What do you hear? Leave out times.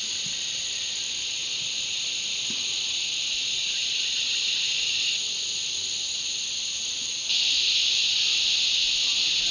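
A steady, high-pitched chorus of insects from the surrounding bush, jumping in level at edits.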